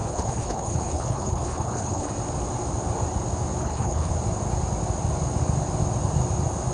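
Crickets chirring steadily in a high, unbroken trill at night, over a continuous low rumble.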